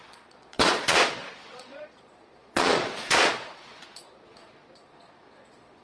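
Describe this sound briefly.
Carbine gunshots fired one at a time, about twenty in all at uneven spacing, sometimes in quick pairs, each with a short ringing tail.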